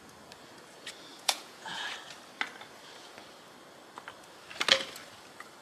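Wood campfire crackling: scattered sharp pops and clicks, the loudest about four and a half seconds in.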